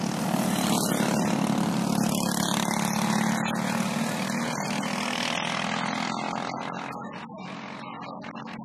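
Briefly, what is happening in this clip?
Racing karts' Briggs & Stratton 206 single-cylinder four-stroke engines running at race speed on track.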